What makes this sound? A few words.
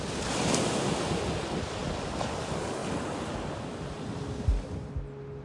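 ocean waves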